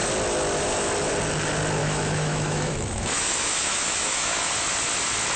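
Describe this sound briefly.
Top Fuel dragster's supercharged nitromethane V8 running loud and rough at idle.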